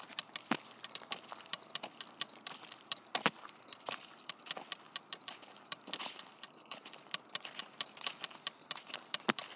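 Footsteps crunching over dry fallen leaves and gravel, with trekking pole tips clicking and scraping on the ground in an uneven walking rhythm.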